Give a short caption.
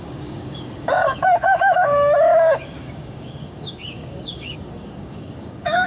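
Rooster crowing.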